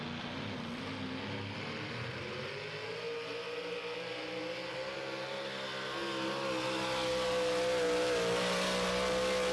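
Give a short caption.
Modified pulling pickup truck's engine at full throttle, dragging a pulling sled.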